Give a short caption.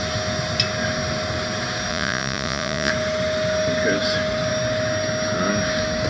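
Honey bee colony buzzing as a steady low drone, disturbed as its comb is cut from the wall cavity.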